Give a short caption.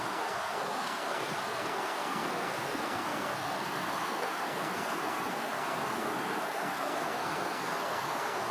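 A rocky hill stream rushing over and between boulders: a steady, unbroken rush of water.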